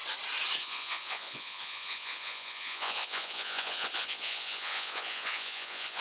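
Compressed-air blow gun hissing steadily as it blows cardboard shavings out of a new Cummins ISX piston.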